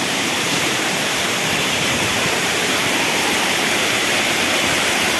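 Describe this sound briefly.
Waterfall pouring, a steady loud rush of falling water.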